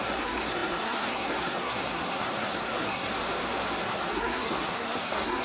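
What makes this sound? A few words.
rice mill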